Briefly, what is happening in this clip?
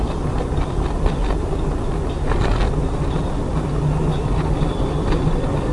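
A car driving, with steady engine and road noise and a few sharp knocks.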